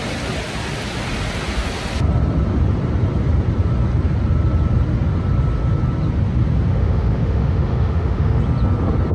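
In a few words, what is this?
thunderstorm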